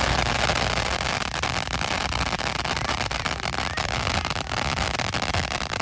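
Ground fountain firework burning: a steady hiss of spraying sparks with a scatter of small crackles throughout.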